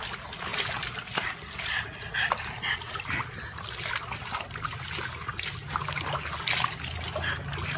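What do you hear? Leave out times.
Water splashing and sloshing in a plastic tub as a French bulldog thrashes about in it, throwing water over the rim onto the concrete.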